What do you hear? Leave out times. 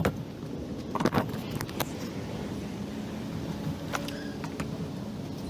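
Military canteen pouch and its metal canteen cup being handled on a table.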